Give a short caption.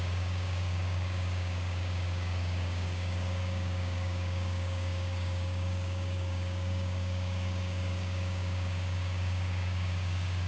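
Rayco RG50 stump grinder's engine running steadily at a constant speed, a deep even hum with no change in pace.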